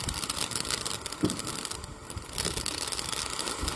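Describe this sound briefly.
Phantom Fireworks Pixie Dust fountain firework spraying sparks with a steady hiss.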